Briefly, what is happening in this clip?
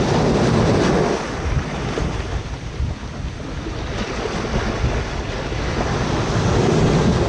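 Small Mediterranean Sea waves washing in over a sandy shallow and against a rock jetty.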